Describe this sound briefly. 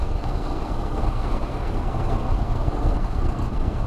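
Royal Enfield Himalayan motorcycle being ridden at road speed: steady wind rush on the microphone over the engine's low running.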